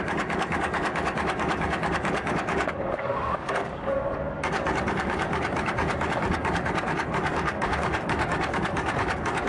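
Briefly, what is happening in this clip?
Axial component insertion machine running at speed: a fast, steady mechanical clatter of its insertion head and component tape feed.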